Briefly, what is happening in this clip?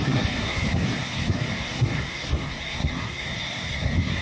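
Jet engine on a monster fire truck running and blasting its exhaust flame onto a car.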